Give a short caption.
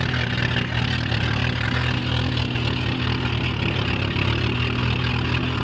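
Motorized outrigger boat (bangka) engine running steadily under way, an even low hum, with the hiss of water and wind rushing past.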